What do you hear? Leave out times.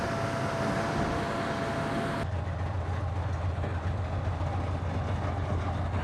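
BMP-2 armoured vehicle running, its diesel engine and tracks making steady machine noise with a thin steady whine.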